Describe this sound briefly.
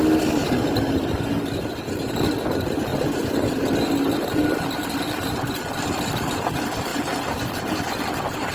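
1967 Pannonia P10's 250 cc single-cylinder two-stroke engine running under way.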